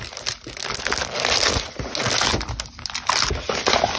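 Paper and plastic packaging crinkling and rustling in irregular bursts, with scattered sharp crackles, as sheets of stickers and paper are handled and pulled out.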